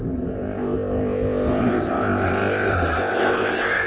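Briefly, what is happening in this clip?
Yamaha MT-10's crossplane inline-four accelerating hard up the road.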